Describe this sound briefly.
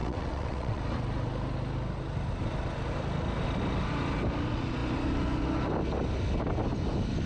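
Motorcycle riding on a road.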